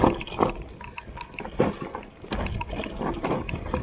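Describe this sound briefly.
Trek Roscoe 7 hardtail mountain bike being ridden down a rough trail: tyres crunching over dirt and rock with a dense, irregular rattling and clattering.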